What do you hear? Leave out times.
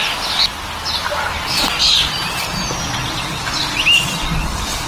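Several songbirds chirping and singing: many short calls and trills throughout, with occasional rustling and steps on dry leaf litter.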